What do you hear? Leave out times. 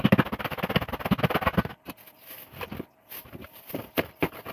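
Thin plastic bag crinkling and rustling as cheese balls are picked up by hand and dropped into it, with soft taps and scattered small clicks.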